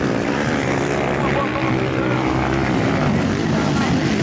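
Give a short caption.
Motocross bike engines racing on a dirt track, several at once, revving up and down as the riders accelerate out of turns and shift.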